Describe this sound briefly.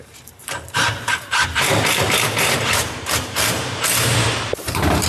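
Cordless drill driving screws through the back of a steel wall cabinet in short runs, mixed with many sharp knocks and rattles from the sheet-metal cabinet being worked on.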